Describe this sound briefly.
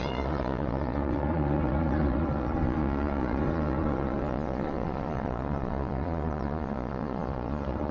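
Helicopter running at the helipad, a steady loud rotor and engine noise with no letup.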